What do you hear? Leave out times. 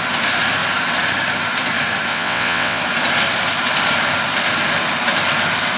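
Massey Ferguson 6190 tractor's six-cylinder diesel engine working steadily as it pulls a Welger AP830 small square baler, the baler's mechanism running with it. The sound grows gradually louder.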